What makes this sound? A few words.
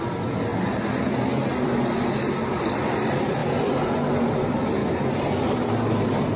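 race cars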